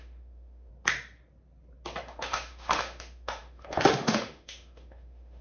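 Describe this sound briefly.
Thin plastic water bottle crackling and crinkling as it is drunk from and squeezed: a few separate crackles.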